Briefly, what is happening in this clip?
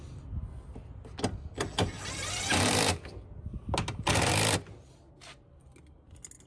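Cordless DeWalt impact driver driving the screws that hold a truck door's pull handle.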